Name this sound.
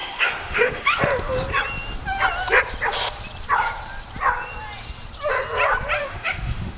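dog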